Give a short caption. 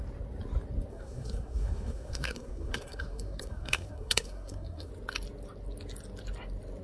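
A Pomeranian chewing and biting a raw duck foot.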